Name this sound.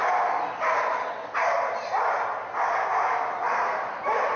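dog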